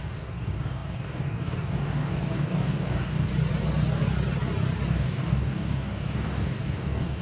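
Steady low rumble of outdoor background noise with a constant high-pitched whine above it, swelling slightly in the middle.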